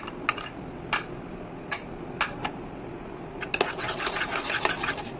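A spoon clinking against a ceramic plate and a glass baking dish: half a dozen single sharp clinks, then a quick run of scraping and clattering from about three and a half seconds in to four and a half seconds in.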